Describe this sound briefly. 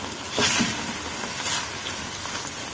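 Silicone spatula stirring and scraping a thick bread-crumb and milk mixture around a frying pan, four short strokes over a faint steady sizzle from the pan.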